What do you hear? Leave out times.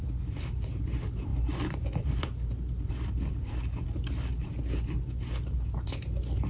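Close-miked chewing and crunching of mouthfuls of powdery freezer frost: a dense, irregular run of small crunches.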